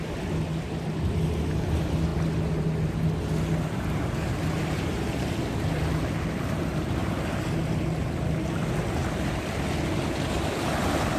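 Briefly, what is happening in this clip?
Small river waves washing and lapping over a rocky shore in a continuous even wash.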